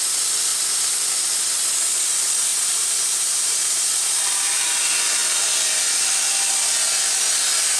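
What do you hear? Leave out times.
Wood-Mizer LT15 band sawmill.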